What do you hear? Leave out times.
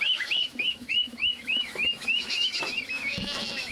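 A flock of young ducks and geese calling without pause: a dense, rapid run of high peeping, with now and then a lower call.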